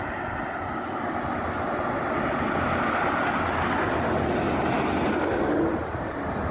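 Highway traffic passing below: tyre and engine noise of cars and a box truck, growing steadily louder and loudest about four and a half seconds in as the truck comes through, then easing off.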